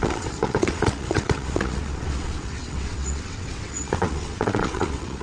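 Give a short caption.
Freight train cars rolling past with a steady low rumble, their wheels clicking over the rail joints in quick clusters of sharp clicks.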